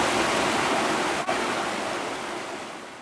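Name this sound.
rushing noise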